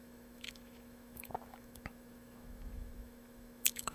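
Scattered soft clicks close to the microphone, over a faint steady hum, with a brief low rumble about three seconds in.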